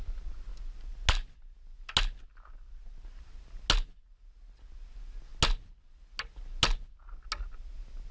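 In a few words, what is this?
pistol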